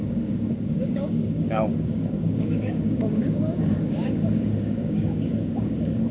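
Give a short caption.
Voices of boys calling out during a football game over a steady low rumble.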